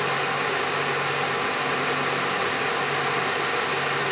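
Steady drone of running machinery: an even rushing noise over a low, constant hum, with no change in speed.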